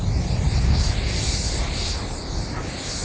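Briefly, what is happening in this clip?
JetCat P180 model jet turbine in a Cirrus K turbine glider running on the ground with a high-pitched whine as the glider moves slowly across the grass.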